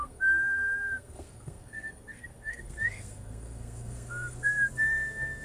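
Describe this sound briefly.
A person whistling a tune: a string of held notes with short slides between them, heard inside the car over the low hum of driving.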